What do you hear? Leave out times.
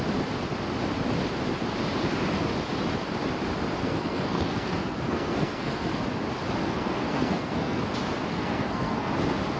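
Wind buffeting the microphone over the steady tyre and road noise of a vehicle driving at speed.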